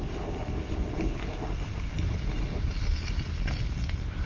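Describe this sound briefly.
Low outdoor rumble with scattered clicks and light scrapes of a metal spatula and tongs on a wire grill grate as fish fillets are turned over a wood fire.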